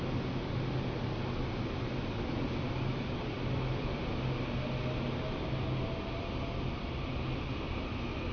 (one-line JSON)
{"title": "Taoyuan Station, Taoyuan City, Taiwan - walking in the Station", "date": "2016-10-12 18:11:00", "description": "From the train station to the platform, Station broadcast message sound, The train leaves", "latitude": "24.99", "longitude": "121.31", "altitude": "101", "timezone": "Asia/Taipei"}